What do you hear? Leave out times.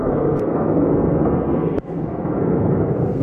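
Wind buffeting the microphone of a camera on a moving motorcycle.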